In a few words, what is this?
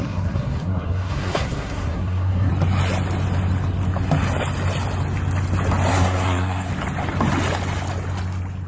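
paddle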